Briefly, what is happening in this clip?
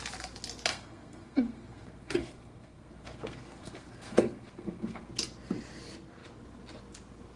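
A person eating at close range: chewing and mouth smacks, with scattered short clicks and crunches.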